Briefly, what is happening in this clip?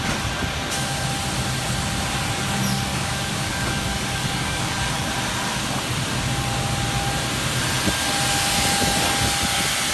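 Brandt Ambition 1440 edgebander running: a steady machine drone with a constant whine and high hiss.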